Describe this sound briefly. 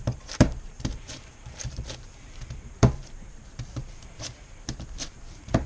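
Plastic MoYu Meilong 10x10x10 speed cube being turned one-handed while its edges are paired.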